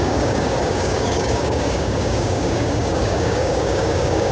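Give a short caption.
Tatra KT3UA tram car running at speed, heard from inside the passenger saloon: a steady, loud rolling rumble of wheels on rails and running gear, unchanging throughout.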